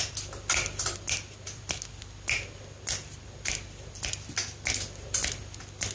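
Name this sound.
finger snapping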